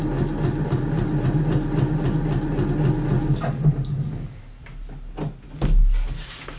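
Electric sewing machine stitching unthreaded through a paper practice sheet: a steady motor hum with rapid, even needle ticking, stopping about four and a half seconds in. After it come a few clicks, a dull thump and a brief rustle of paper being handled.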